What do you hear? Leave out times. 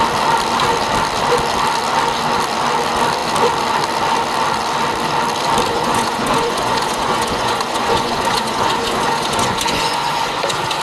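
Road bicycle ride noise picked up by a camera mounted on the bike: a steady rush of tyres and wind with mechanical rattle and ticking from the drivetrain, and a few sharp clicks.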